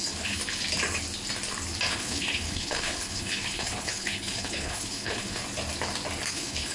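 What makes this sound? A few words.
frying food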